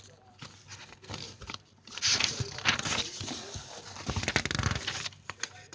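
Paper rustling and crinkling as large sheets are handled and flipped. It starts about two seconds in and is loudest for about three seconds, then thins to lighter crackles.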